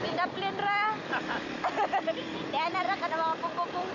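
Two people talking over the steady noise of a moving motorcycle, with wind on the microphone.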